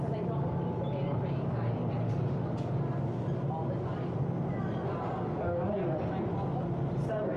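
TTC subway train running, a steady low rumble heard from inside the car, with faint voices over it.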